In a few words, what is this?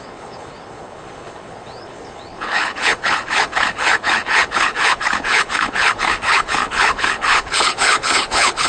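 frame saw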